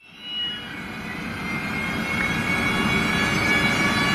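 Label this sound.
electric locomotive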